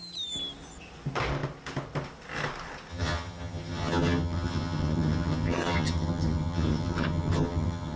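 Knocks and thumps of a refrigerator door being opened and shut and an aluminium drink can being taken off the shelf and set down. The loudest thump comes about seven and a half seconds in.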